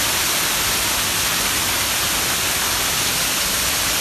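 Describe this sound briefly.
Man-made waterfall pouring down rockwork.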